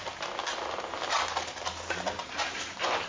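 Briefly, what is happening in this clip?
Small dogs' footsteps: claws ticking faintly and irregularly on the floor as they walk about.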